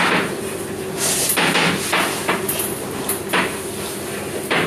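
Chalk writing on a blackboard: about five short taps and scratchy strokes, the strongest cluster a little past one and a half seconds in, over a steady low hum.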